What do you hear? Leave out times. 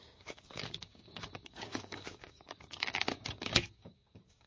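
Handling noise as the camera is picked up and moved by hand: rustling and crinkling against the microphone with a run of clicks and knocks.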